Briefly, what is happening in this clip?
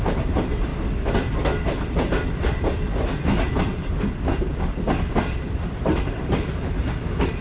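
Pakistan Railways passenger express coming into the station, its wheels clattering steadily over the rail joints.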